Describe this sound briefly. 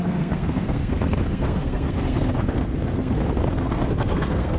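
Bass boat's outboard motor speeding up.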